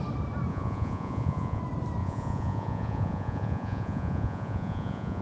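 An emergency vehicle's siren wailing: one slow tone that falls in pitch over several seconds, then begins to rise again near the end. Underneath runs a steady low rumble.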